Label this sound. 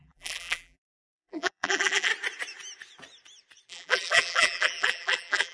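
laughter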